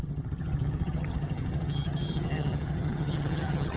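Yamaha R15 V3's single-cylinder engine idling steadily with the motorcycle at a standstill.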